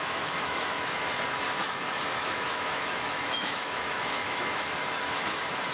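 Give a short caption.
YB-1500A automatic wire mesh welding machine running: continuous mechanical clatter as it feeds and welds steel wire into mesh, with a steady high whine running through it.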